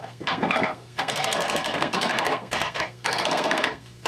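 A handheld power tool worked against a steel frame section held in a vise, giving bursts of rapid metallic clattering: a few short knocks first, then three goes, the longest about a second and a half.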